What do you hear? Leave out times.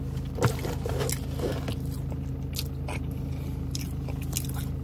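A person biting and chewing pepperoni pizza close to the microphone, with crunches and crackles of crust.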